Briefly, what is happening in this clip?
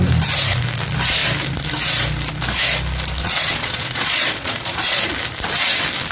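Black chickpeas being stirred through hot roasting sand in a large kadhai with a long metal paddle.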